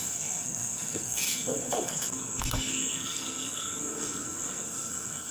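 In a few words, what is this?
cardboard box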